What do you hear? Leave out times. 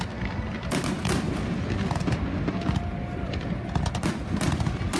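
Fireworks display.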